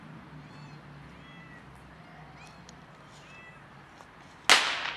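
A tabby cat meowing over and over in short, faint, high-pitched calls. Near the end comes a sudden loud bang with a brief ringing tail, the loudest sound here.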